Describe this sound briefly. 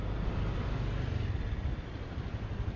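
Honda Click scooter's engine running with a steady low hum, under a constant rushing of wind on the microphone.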